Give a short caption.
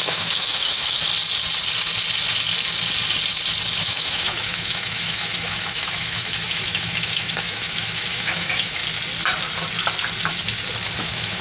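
Food sizzling in a hot pan: a steady frying hiss that swells and eases.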